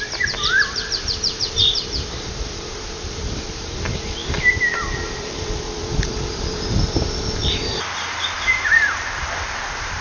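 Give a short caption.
Nightingale singing in short separate phrases with pauses between them: one a fast run of about a dozen repeated high notes, the others short whistles and slurred notes. A low rumble on the microphone runs underneath.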